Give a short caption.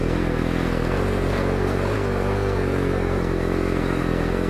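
Motorcycle engine held at steady, slightly wavering revs as the bike works its way out of deep wet sand.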